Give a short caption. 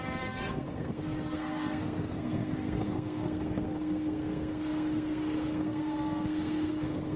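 Beam trawlers' ship horns sounding together in protest, overlapping.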